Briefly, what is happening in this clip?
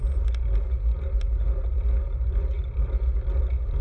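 Wind buffeting a handlebar-mounted GoPro on a moving road bike: a steady, loud low rumble, with tyre noise from the lane and frequent small clicks and rattles from the bike.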